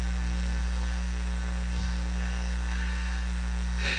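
Steady electrical mains hum, a low buzz with evenly spaced overtones, unchanging throughout. A couple of faint ticks sound about a second in and near the end.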